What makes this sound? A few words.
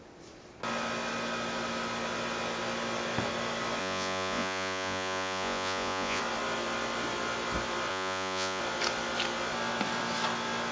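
motor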